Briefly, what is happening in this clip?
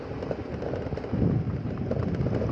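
Crackling rustle of dry grass and brush being pushed through on foot, with a few heavier footfall thumps.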